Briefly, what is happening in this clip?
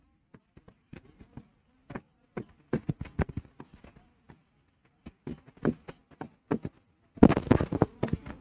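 Stylus writing on the screen of an interactive smart board: a run of irregular light taps and clicks as letters are written by hand.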